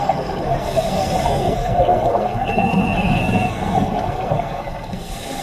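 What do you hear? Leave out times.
Scuba diver breathing through a regulator underwater.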